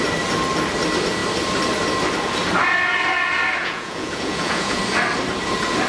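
Multi-spindle CNC PCB drilling machines running: a steady high spindle whine over a rapid, continuous clatter of the drill heads pecking holes in circuit boards. About two and a half seconds in, a brief higher tone sounds for about a second.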